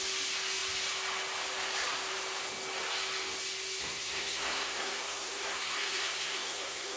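Steady rushing hiss of a fan or blower running, with a constant hum underneath.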